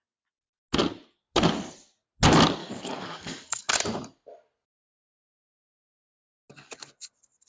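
A few thunks and a clatter of small metal tools and parts being picked up and set down on a table, the loudest clatter a little under two and a half seconds in. Then a pause, and a few light clicks near the end.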